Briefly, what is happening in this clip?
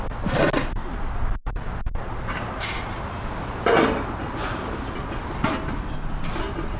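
Heavy barbell squats over a steady outdoor rumble.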